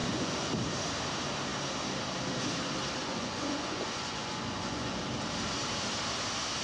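Aluminium factory running at night: a loud, steady, unbroken industrial roar with a strong hiss high up and no separate bangs. This is the factory noise that the neighbouring residents complain of.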